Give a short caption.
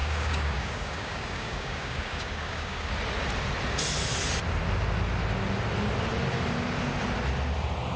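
New York City buses and street traffic passing.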